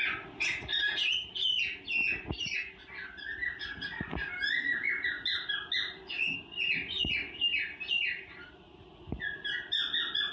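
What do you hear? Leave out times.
A cockatiel chirping and whistling in long, fast runs of short notes.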